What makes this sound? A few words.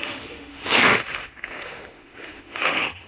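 unicycle tyre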